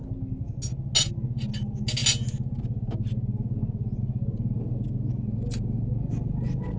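Tableware being handled while eating: a few sharp clicks and light scrapes of a spoon and dishes against a plate and a small bowl, the clearest two about a second apart, over a steady low hum.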